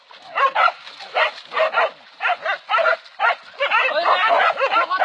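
A pack of hunting dogs barking hard while they hold a wild boar at bay. Sharp barks come about two to three a second, then from about four seconds in they crowd together into dense, overlapping barking and yelping.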